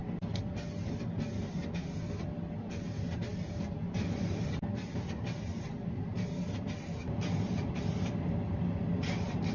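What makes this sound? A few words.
spray can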